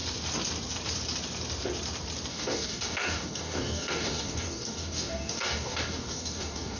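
Food sizzling faintly in a hot pan on the stove, with a few sharp clicks and taps from handling in the second half.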